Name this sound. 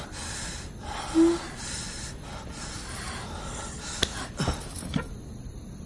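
breathing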